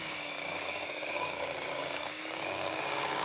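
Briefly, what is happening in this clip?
Electric hand mixer running steadily, its twin beaters churning cream cheese and heavy cream in a glass bowl.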